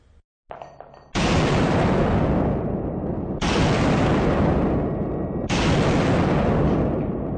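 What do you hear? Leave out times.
Desert Eagle .357 Magnum pistol firing in an indoor range: a quick string of shots.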